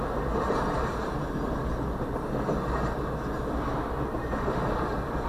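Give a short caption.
Double-stack intermodal freight train rolling past: a steady rumble of well cars on the rails, heard muffled from inside a stopped vehicle.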